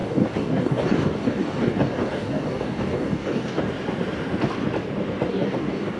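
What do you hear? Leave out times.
Passenger coaches of a train rolling past close by, their wheels running over the rails in a steady clickety-clack.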